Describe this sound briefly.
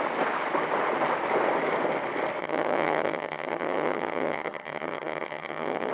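Steady rush of wind buffeting a bicycle-mounted camera's microphone while the road bike coasts downhill, with no distinct events.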